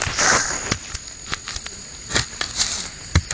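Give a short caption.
A digging tool chopping and striking into soil around a bamboo shoot: about ten sharp strikes at uneven intervals.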